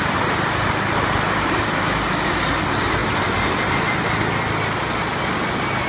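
Axial Wraith 1.9 radio-controlled rock crawler driving slowly over a dirt trail: a faint electric-motor and gear whine under a constant rushing noise.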